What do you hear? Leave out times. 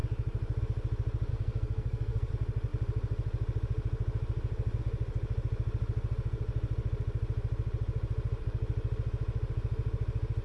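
Motor scooter engine idling steadily while stopped.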